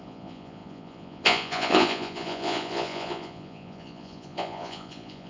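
Dishes and utensils clattering in a kitchen sink during washing up: a sharp loud clatter about one and a half seconds in that rattles on for a couple of seconds, and a shorter one later.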